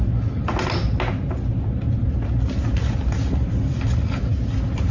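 Paper, photo prints and envelopes being handled on a wooden table: light rustling and clicky taps, with a cluster of sharper clicks about a second in.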